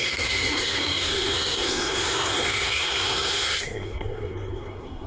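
Steel knife blade grinding against the turning wheel of a Tormek wet sharpening machine, a steady scratchy rasp over the machine's low motor hum. The grinding stops abruptly about three and a half seconds in as the blade is lifted off, while the motor keeps humming.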